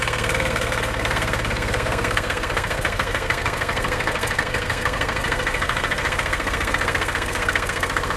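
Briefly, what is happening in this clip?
Kentavr MB 2060D walk-behind tractor's 6 hp single-cylinder diesel engine running just after being pull-started, with a steady diesel clatter.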